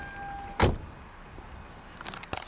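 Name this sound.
wind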